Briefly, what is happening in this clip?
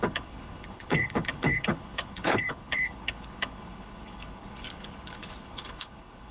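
Plastic clicks and snaps from a broken car key fob being handled and its buttons pressed.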